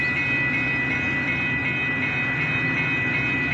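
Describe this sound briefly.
Railroad crossing bell ringing in a fast, steady pulse over the low steady rumble of a Metra commuter train at the crossing.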